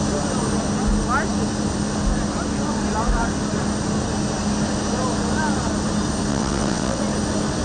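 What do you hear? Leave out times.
Fire apparatus engines running steadily at the fireground, a constant hum over a wash of noise, with faint, indistinct voices in the background.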